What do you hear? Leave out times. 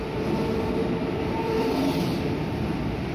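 Kintetsu 80000 series "Hinotori" limited express electric train rolling slowly along an underground platform. Its wheels and running gear make a steady rumble, with a tone held through it, echoing off the station walls.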